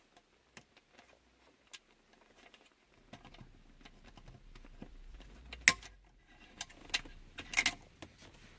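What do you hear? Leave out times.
Small clicks and rattles of pliers working at a plastic cigarette-lighter socket and its wiring, with a few sharp snaps.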